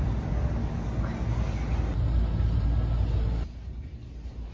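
A steady, loud low rumble that cuts off abruptly about three and a half seconds in, leaving a much quieter background.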